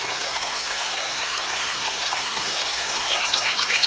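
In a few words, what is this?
stream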